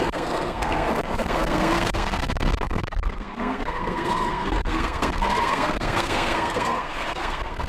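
Drift car sliding under power: the engine revs rise and fall again and again as the driver works the throttle, over continuous tyre squeal and screech that settles into a held high squeal in the second half.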